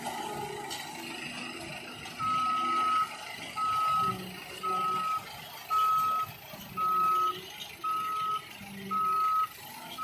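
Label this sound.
reversing alarm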